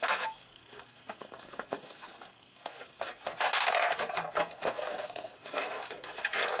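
Hard plastic wall panels of a vintage G.I. Joe Headquarters Command Center playset clicking and clattering as they are handled and fitted together. A sharp click comes just after the start, then a busy run of clatter from about three and a half to five seconds in.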